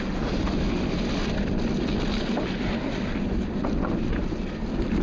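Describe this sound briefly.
Wind rushing and buffeting over the microphone of a camera carried on a moving mountain bike, a steady loud rush with a few light knocks.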